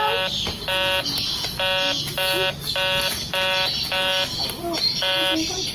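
MD 9020C metal detector's buzzer beeping: short, buzzy, evenly pitched beeps repeating about once a second. The detector is switched on with its batteries low.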